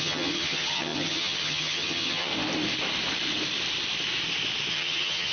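Heavy rain falling steadily on open ground, an even hiss with no breaks.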